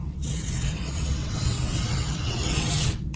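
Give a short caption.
Craft knife cutting paper pattern pieces along a steel ruler and on a cutting mat.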